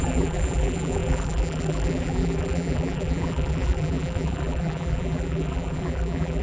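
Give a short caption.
Volvo B9TL double-decker bus's diesel engine running steadily, heard from inside the upper deck.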